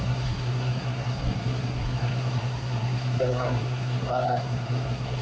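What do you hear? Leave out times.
A steady low hum.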